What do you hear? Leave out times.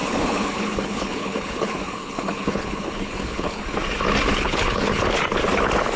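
Electric mountain bike riding over a rough, stony track: tyre rumble and the rattle and clatter of the bike, with wind buffeting the microphone.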